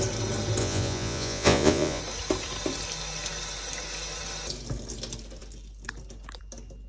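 Kitchen tap running into a stainless steel sink while peaches are rinsed by hand in a metal colander, with a couple of loud knocks about one and a half seconds in. The water stops about four and a half seconds in, leaving faint drips and ticks.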